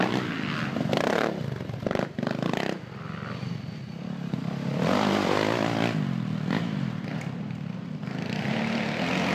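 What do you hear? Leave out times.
Enduro dirt bike engines revving as riders pass close by, the engine note rising and falling with throttle and swelling several times as bikes go past.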